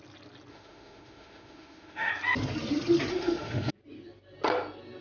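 Water pouring and splashing for nearly two seconds, starting about two seconds in and stopping abruptly; a little later comes a single sharp knock.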